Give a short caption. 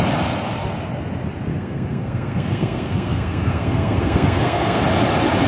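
Atlantic surf breaking and washing up a sandy beach.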